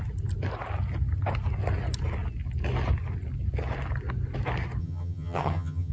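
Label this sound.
footsteps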